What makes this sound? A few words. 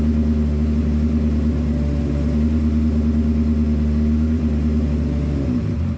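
motorcycle engine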